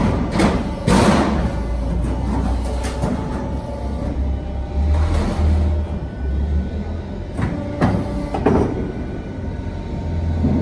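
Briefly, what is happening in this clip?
Steelmaster AML-3 automatic HVAC duct line running a duct program under its own control. The drive hums steadily while the sheet feeds through. Sharp metallic knocks come from the stations.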